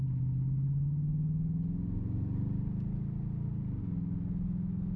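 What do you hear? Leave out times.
2010 Chevrolet Camaro SS's 6.2-litre V8 with a Borla exhaust accelerating, heard from inside the cabin.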